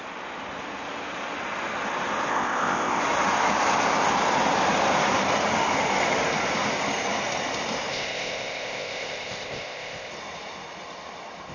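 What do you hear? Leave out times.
Two-car Class 156 diesel multiple unit passing along the platform road.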